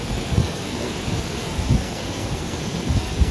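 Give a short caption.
Steady rushing of a flooded, swollen river, with wind buffeting the microphone in frequent irregular low rumbles.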